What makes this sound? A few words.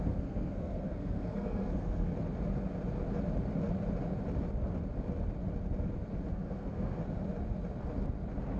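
wind noise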